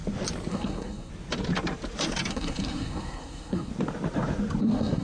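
Handling noises in a small fishing boat: scattered sharp clicks and knocks from the lip-grip, lure and hull around a landed golden dorado, with a louder knock near the end, over a low rumble.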